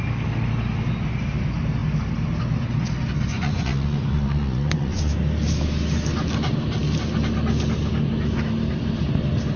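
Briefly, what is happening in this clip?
Manchester terrier panting to cool off in the heat, over a steady low hum.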